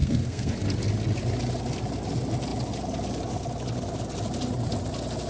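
Tractor engine running steadily as it pulls a bush hog rotary cutter through a field of tall dry grass, passing close and then moving off, slightly quieter after a couple of seconds.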